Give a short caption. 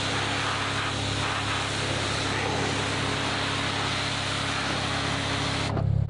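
Pressure washer jet spraying onto a car's waxed paintwork.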